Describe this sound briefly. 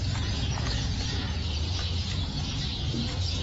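Rustling and a few light knocks as a person shifts and reaches over a chair, with faint birds chirping in the background.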